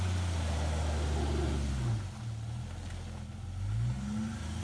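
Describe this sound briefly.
1996 Jeep Grand Cherokee ZJ's engine revving up and down again and again as it works through deep mud.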